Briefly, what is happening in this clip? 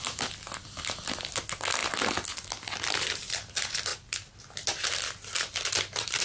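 Crinkly packaging being handled and unwrapped: a run of short, irregular crackles and rustles with brief pauses between them.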